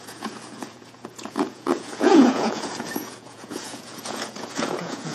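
A black fabric briefcase being handled: fabric rustling with small clicks and knocks. About two seconds in comes a brief sound that falls in pitch, the loudest moment.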